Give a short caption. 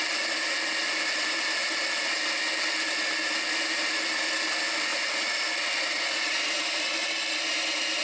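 Deckel FP1 milling machine running, its spindle turning a small end mill that cuts a slot into a metal block held in a vise: a loud, steady whine of motor and gearing mixed with the cutting.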